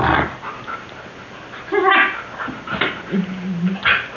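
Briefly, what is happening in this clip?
Two dogs play-wrestling, with a few short, separate dog vocal sounds.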